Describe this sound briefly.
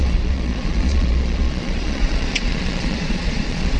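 A vehicle driving on a rough, unpaved gravel road: a steady low rumble of engine and tyres, with wind buffeting the microphone.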